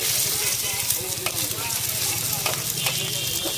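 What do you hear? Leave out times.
Eggs sizzling in hot oil in a wok while a metal spatula chops and scrapes them against the pan, with many short scrapes and taps over the steady sizzle.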